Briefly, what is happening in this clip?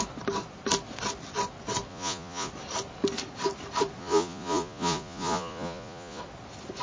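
Drawknife peeling bark off a log.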